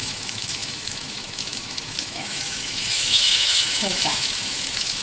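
Hot oil sizzling in a non-stick pan as paste-coated stuffed capsicum rings are laid in to shallow-fry. The sizzle is a steady hiss that swells for a moment about two and a half seconds in.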